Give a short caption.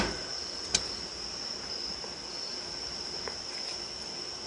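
Crickets trilling steadily in a high, even tone, with three sharp knocks.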